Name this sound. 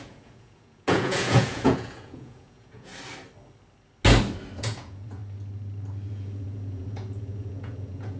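oven door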